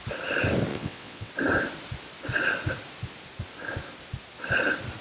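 A man breathing hard close to the microphone: five heavy breaths about a second apart, with faint low taps between them. It is the excited breathing of a hunter with a buck in view, trying to calm himself.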